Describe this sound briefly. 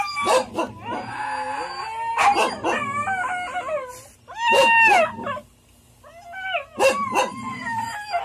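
Two red-and-white husky puppies howling, their pitch wavering up and down. The howls overlap more and more as they go.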